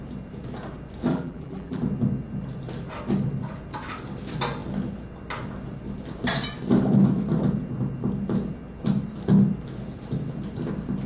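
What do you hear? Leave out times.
Irregular small metal clicks, taps and rattles of a chandelier and its mounting bracket being handled overhead as a screw is driven by hand into the ceiling box, with low handling noise between the clicks.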